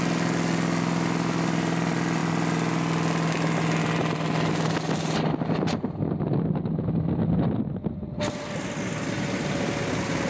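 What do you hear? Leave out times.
1931 BSA three-wheeler's V-twin engine running on the move, its note rising and falling with speed over wind and road noise.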